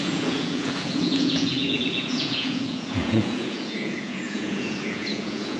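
Small birds chirping and singing in short rising and falling notes over a steady low background noise, with one short low thump a little past the middle.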